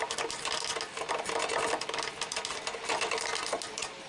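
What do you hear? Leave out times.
Socket ratchet clicking in several bursts of rapid clicks with short pauses between, as it is swung back and forth to run out a rear brake caliper carrier bolt that has already been broken loose.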